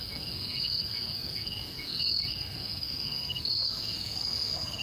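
Insects trilling steadily at a high pitch, swelling louder about every second and a half, with fainter pulsing trills underneath.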